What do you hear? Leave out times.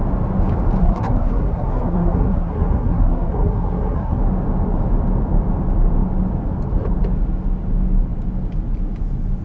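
Inside the cabin of a 2013 Range Rover 3.0 TDV6 diesel on the move: a steady low drone of engine and road noise, with tyre hiss from the wet road surface.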